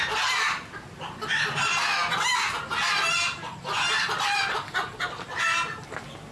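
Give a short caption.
A flock of red junglefowl clucking and calling over one another without pause, with roosters crowing now and then.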